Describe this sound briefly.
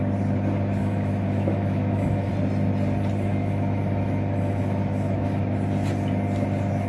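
Hoover front-loading washing machine in its wash cycle: a steady motor hum as the drum tumbles a sudsy load of laundry.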